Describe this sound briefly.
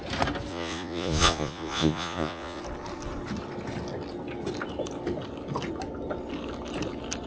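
Lake water lapping and sloshing against a small aluminum boat's hull, with several sharp knocks on the boat.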